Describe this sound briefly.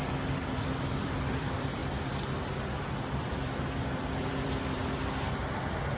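Steady motor-vehicle engine running with traffic noise.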